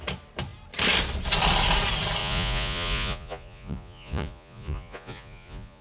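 Craftsman cordless impact gun running in one burst of about two and a half seconds, backing out a 10 mm bolt on the plastic oil-drain access door under the car. Short clicks and knocks of the tool and the panel being handled come before and after it.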